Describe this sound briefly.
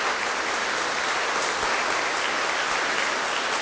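A large audience applauding steadily in a standing ovation.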